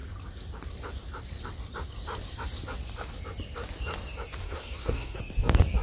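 Golden retriever lapping water from a shallow stream, a quick regular run of small laps at about four a second, with a low thud near the end.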